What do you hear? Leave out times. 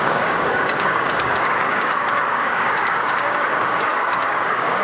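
Gauge 0 model trains rolling past on the layout.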